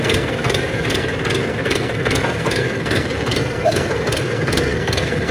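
Truck engine running at a steady idle, an unbroken rumble with an even pulse a few times a second.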